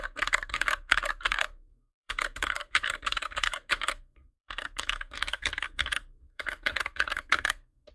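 Fast typing on an NK65 aluminium keyboard with NovelKeys Cream linear switches, lubed with Krytox 205g0 and fitted with TX switch films, under GMK Metropolis keycaps. Dense runs of keystrokes are broken by three short pauses.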